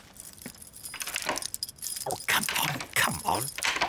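A large ring of metal keys jangling and clinking as they are fumbled at a door lock: a run of quick rattling clinks that starts about a second in and gets busier in the second half.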